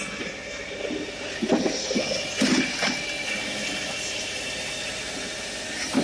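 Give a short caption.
Hakki Pilke 2X firewood processor running steadily, with repeated knocks and clatters of logs being cut and split and pieces tumbling through the machine.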